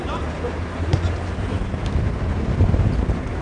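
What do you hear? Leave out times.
Open-air ambience of a football pitch.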